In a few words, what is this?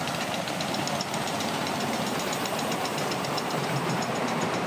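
train whistle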